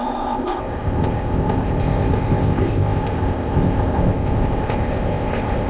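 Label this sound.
train horn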